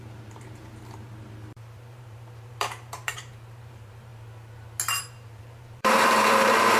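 A few metal clinks of a spoon against a steel mixer-grinder jar. Then, about five and a half seconds in, the electric mixer grinder starts and runs loud and steady, grinding grated coconut with water to make coconut milk.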